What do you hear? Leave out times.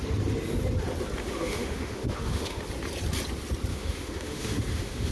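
Wind buffeting the phone's microphone as a steady low rumble.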